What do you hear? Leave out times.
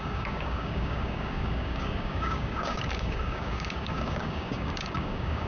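Scattered light metallic clicks and clunks from a ratchet and socket being fitted onto the crankshaft bolt of a Subaru EJ-series engine, at irregular intervals.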